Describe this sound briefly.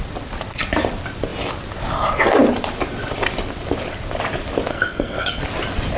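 Close-up eating sounds: chewing and mouth noises as noodles are eaten, with scattered sharp clinks of a metal fork and spoon against a ceramic bowl and a stone plate.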